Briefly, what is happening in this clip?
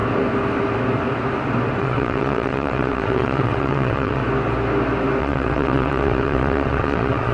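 A 1989 Dover hydraulic service elevator cab in operation: a steady hum and low rumble with a few held low tones.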